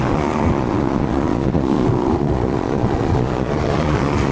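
Strong wind blowing across the microphone, loud and steady.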